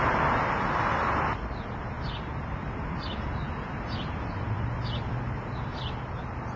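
Loud steady street noise that cuts off abruptly about one and a half seconds in. Then a small bird chirping, a short falling note about once a second, over quiet outdoor background.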